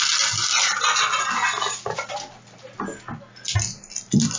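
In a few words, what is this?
card packs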